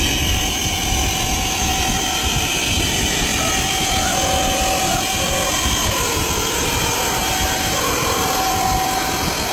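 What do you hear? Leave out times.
Alloy wheel spinning on a diamond-cut wheel lathe while the cutting tool faces it, a steady machining noise.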